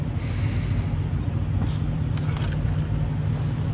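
A low steady hum, with a short breathy hiss about half a second in and a few faint clicks near the end.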